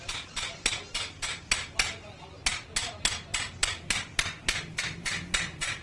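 Hand hammer striking a steel pin held in a truck's steering knuckle, driving it into the bore during king pin and spindle bushing work. Regular blows about three a second, each with a bright metallic ring, with a brief pause a little past one and a half seconds in.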